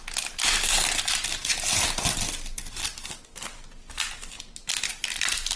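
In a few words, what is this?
foil wrapper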